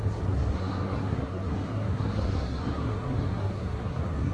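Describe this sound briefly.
Steady low background rumble with faint high tones over it.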